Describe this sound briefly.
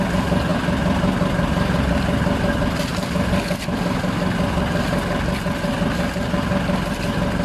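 Outrigger boat's engine running steadily, an even hum with a constant low tone and a fainter higher one.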